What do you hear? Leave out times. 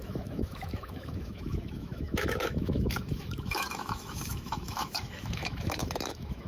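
Water sloshing while hands handle clear plastic cups and bottles, with irregular sharp crackles and clicks from the plastic.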